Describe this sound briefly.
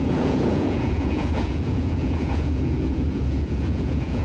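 Steady low rumble of an Indonesian Railways passenger train running, heard from inside the carriage, with occasional faint clacks of the wheels over rail joints.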